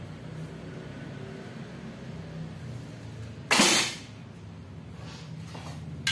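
Turkish-style horsebow, a laminated bending bow, shot once: the string snaps forward on release with one loud, sharp crack about three and a half seconds in. A shorter, quieter knock follows about two and a half seconds later.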